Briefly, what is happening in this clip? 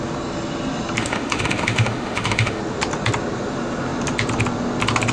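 Computer keyboard keys being pressed in short bursts of a few quick clicks.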